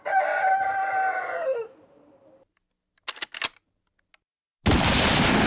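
A rooster crowing once, a single crow of about a second and a half that drops in pitch at the end. A few quick clicks follow, then a sudden loud burst of noise about five seconds in that fades away over a couple of seconds.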